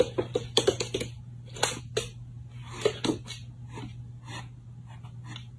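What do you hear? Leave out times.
A cat's claws clicking and tapping on a wooden floor as it walks and paws about.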